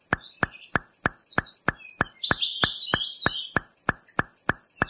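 A rapid, evenly spaced run of sharp clicks, about three a second, with birds chirping behind them and a thin steady high whistle.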